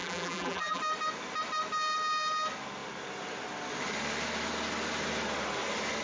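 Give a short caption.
Passenger riverboat's engine running steadily, with water rushing along the hull.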